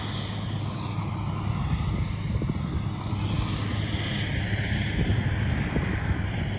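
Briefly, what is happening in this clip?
An aircraft engine running at the airfield: a steady, loud drone with a low hum and a slowly shifting, whooshing upper tone, a little noisy.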